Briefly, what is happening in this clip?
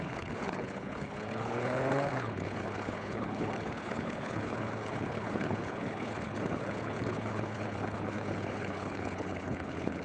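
Motorcycle engine running on the move with steady wind rush over a bike-mounted microphone.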